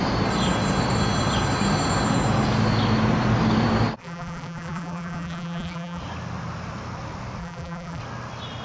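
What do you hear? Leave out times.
Outdoor ambience.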